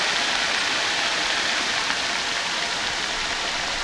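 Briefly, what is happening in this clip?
Bacon sizzling in a frying pan on a propane camp stove: a steady hiss like light rain.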